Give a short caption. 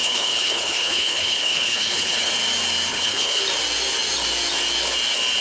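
Electric hand mixer running steadily with its beaters whisking cake batter in a stainless steel bowl, a constant motor whine over a rushing hiss.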